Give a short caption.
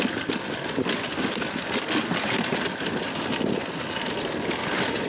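Sherco 300 SE Factory's 300 cc two-stroke single running at low revs while the bike rolls down a rocky dirt track, with frequent sharp clicks and clatter from stones and the chassis.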